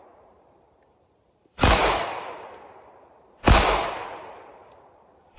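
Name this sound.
pistol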